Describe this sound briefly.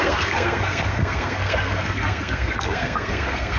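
Steady trickle of water at a garden koi pond.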